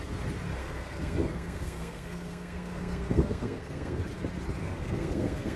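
A vehicle's engine running as it drives along a street, with road noise and wind buffeting the microphone.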